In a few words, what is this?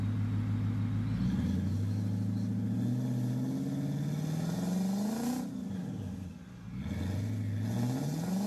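car engine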